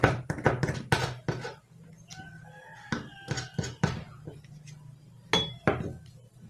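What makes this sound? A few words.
tool knocks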